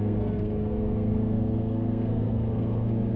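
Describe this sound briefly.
VW Beetle's 1835 cc air-cooled flat-four engine pulling at about 90–100 km/h, heard from inside the cabin as a steady drone whose pitch changes little.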